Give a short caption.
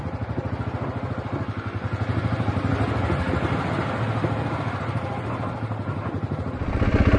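Husqvarna 701 enduro's single-cylinder engine running steadily at low revs with a deep low rumble.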